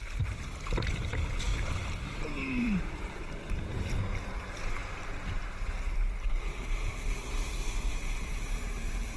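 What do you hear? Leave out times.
Flyboard water jets rushing and churning the sea into spray, with heavy wind rumble on the microphone.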